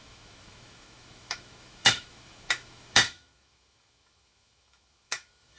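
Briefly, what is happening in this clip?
Hammer striking a chisel held against a Citroën 2CV's kingpin housing.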